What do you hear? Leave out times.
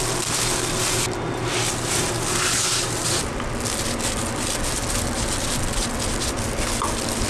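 Kitchen knife slicing a rolled kimbap and striking a plastic cutting board.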